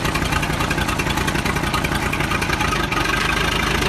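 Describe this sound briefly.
A 1930s Fordson tractor's four-cylinder engine running steadily at idle, with an even, rapid firing beat.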